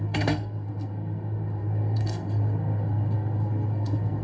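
A large kitchen knife cuts through an onion and knocks onto a wooden chopping block about half a second in. Then come a few faint crackles as the onion's papery skin is peeled by hand, over a steady low hum.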